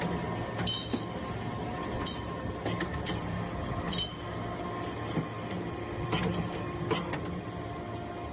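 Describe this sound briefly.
Hydraulic iron chip baler (briquetting press) running: the steady hum and whine of its hydraulic power unit.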